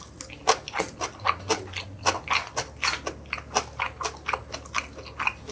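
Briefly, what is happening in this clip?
A person chewing and crunching Korean spring vegetable side dishes (namul and blanched greens).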